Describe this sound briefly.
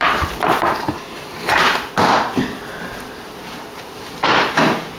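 Hockey stick knocking on a hardwood floor during stickhandling: quick runs of wooden clacks and taps, with short pauses between the runs.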